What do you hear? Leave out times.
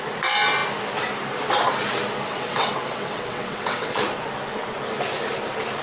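Dishes and bowls clinking and knocking on a kitchen counter, about five sharp knocks.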